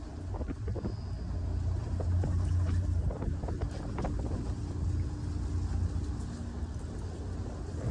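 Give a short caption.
Sportfishing boat's engines running as a steady low rumble with a faint hum, mixed with wind on the microphone and a few light knocks.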